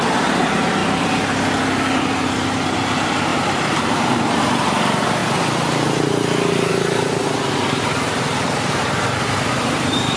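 Steady background noise of road traffic, with faint engine tones coming and going.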